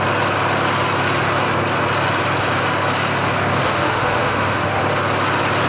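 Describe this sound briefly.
Milling machine cutting steel with a 14 mm high-speed steel two-flute slot drill, a steady machining sound as the cutter feeds through the clearance slot for a screw head.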